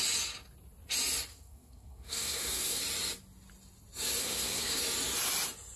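Compressed-air blow gun blasting air through a Unimog's front hub vent line in four bursts: two short, then two longer ones of a second or more. It is a test for a blockage, and the air goes through: the line is clear.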